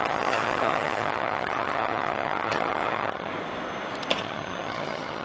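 Steady city traffic noise, with one short click about four seconds in.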